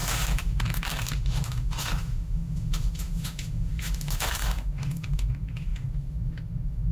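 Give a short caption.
Plastic packaging crinkling and tearing in irregular bursts as items are unboxed, over a steady low hum.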